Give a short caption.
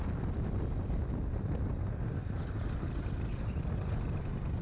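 Go-kart engine running at racing speed, heard from a camera mounted on the kart, with a steady rush of wind and track noise.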